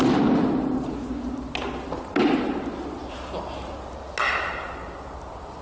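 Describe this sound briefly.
Wooden practice weapons knocking against round wooden shields in sword-and-shield sparring.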